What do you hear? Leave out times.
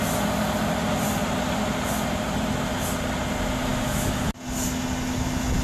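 Heavy diesel engines of a Sumitomo asphalt paver and a tandem roller running steadily while paving.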